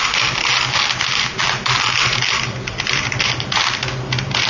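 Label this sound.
clicking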